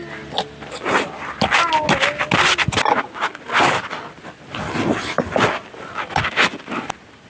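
Stone roller being rolled and pressed over lumps of jaggery on a flat stone grinding slab (ammi), making irregular knocks and gritty scrapes of stone on stone as the jaggery is crushed.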